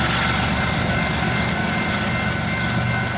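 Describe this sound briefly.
Trailing distributed-power diesel locomotive at the rear of a freight train rumbling past and away, the engine and rail noise slowly fading as the train recedes.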